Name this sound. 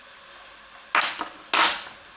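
spoon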